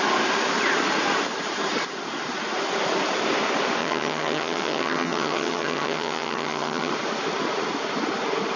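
Steady rushing outdoor background noise, dipping briefly about one and a half seconds in.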